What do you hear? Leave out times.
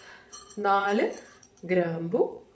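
Metal utensils clinking against a stainless-steel saucepan as whole spices are dropped in, with a woman speaking in three short phrases.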